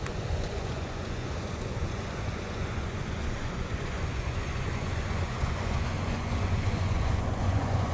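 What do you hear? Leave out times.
Wind rushing over a GoPro's microphone during a bicycle ride along a road.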